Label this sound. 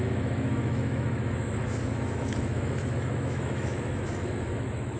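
diesel locomotive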